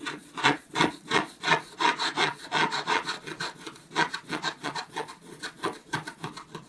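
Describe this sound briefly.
Wooden stylus scratching the black coating off a scratch-art sheet in quick, short, repeated strokes.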